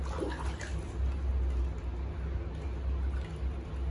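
Small splashes and light sloshing of water as a child's hands move plastic rings and balls around in a shallow inflatable pool, with a few quick splashes in the first second. A steady low hum runs underneath.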